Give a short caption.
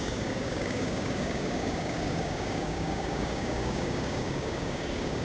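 Go-kart engine running hard, heard from the driver's seat, its pitch rising and falling gently through the laps.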